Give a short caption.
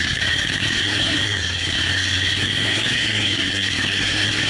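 Jon boat's motor running at speed, its pitch rising and falling several times as the throttle changes, over a steady rush of water and wind past the hull.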